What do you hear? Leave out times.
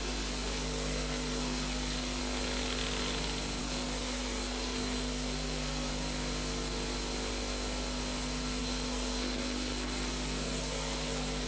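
Steady electrical hum with hiss on the recording.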